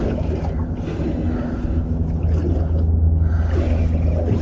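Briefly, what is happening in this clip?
Boat engine running at a steady hum, with wind and water noise over it.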